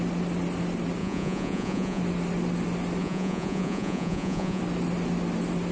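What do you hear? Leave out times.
A steady mechanical drone with a strong low hum, unchanging throughout.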